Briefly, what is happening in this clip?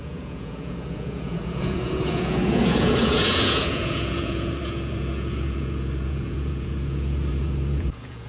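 Vehicles driving past on a road.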